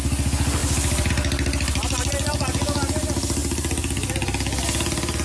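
An engine running with a loud, rapid, even pulsing beat that holds steady.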